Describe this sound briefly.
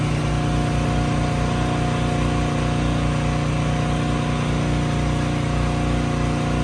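Motorized feed cart's motor running steadily as the cart moves along a feed alley, a constant mechanical hum with a low, fast pulsing.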